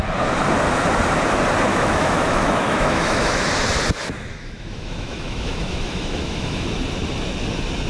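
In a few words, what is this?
waterfall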